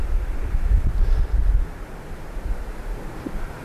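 Wind buffeting the microphone: a gusty, uneven rumble that sets in suddenly, is strongest in the first two seconds and eases after that.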